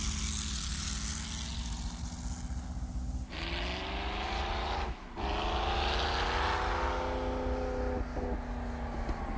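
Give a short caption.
The Auto Union Typ C's supercharged 6-litre V16 engine running and being revved, its pitch rising and falling several times. Two sharp cracks come in the later part.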